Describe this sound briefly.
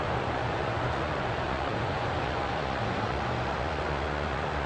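Steady road-traffic and airport ground noise: a continuous low rumble with a faint steady whine over it.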